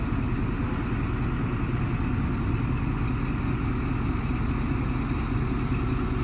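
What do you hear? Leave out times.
Pakistan Railways diesel-electric locomotive's engine running with a steady low hum as it pulls slowly away past the platform.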